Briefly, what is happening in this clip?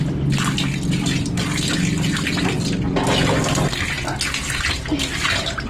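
Pond water splashing and sloshing in many short bursts as a fishing net is dragged through it.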